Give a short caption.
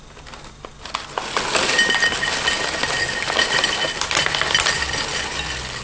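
Puffed corn and rice snacks pouring out of a crinkling foil-lined Calbee Sakura bag onto a ceramic plate.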